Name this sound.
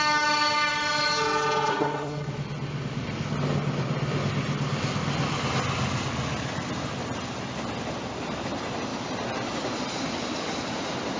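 train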